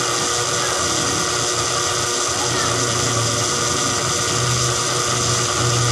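Steady electrical hum with many overtones, holding the same level throughout, with a low part of it swelling and fading a little in the second half.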